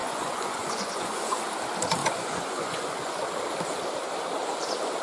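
Shallow stream running over stones, a steady rush of water, with a few faint knocks about two seconds in.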